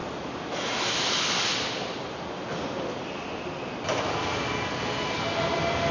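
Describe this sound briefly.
Machinery noise on a motorcycle assembly line.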